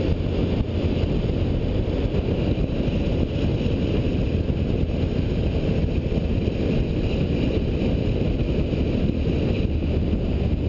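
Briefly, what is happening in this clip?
Triumph motorcycle cruising at a steady road speed: engine running with wind rushing over the camera microphone, a steady low noise throughout.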